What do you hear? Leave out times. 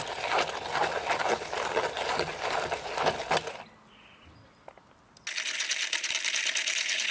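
Hand-cranked tomato food mill turning.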